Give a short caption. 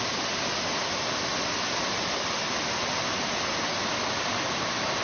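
Boyana Waterfall pouring onto the rocks below: a steady rush of falling water.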